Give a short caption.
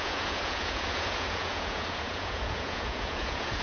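Ocean surf washing onto a sandy beach.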